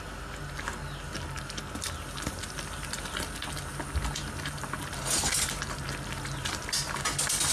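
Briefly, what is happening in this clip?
Thick tomato sauce simmering in a pan, bubbling and popping softly.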